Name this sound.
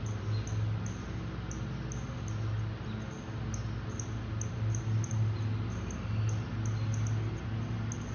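bird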